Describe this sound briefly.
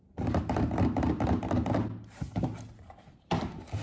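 Cardboard shoebox being opened and tissue paper crinkling and rustling as a sneaker is unwrapped and lifted out.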